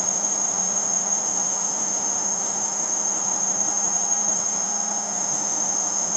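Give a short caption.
800-watt prototype sine-wave inverter running: a steady high-pitched electrical whine over a low hum.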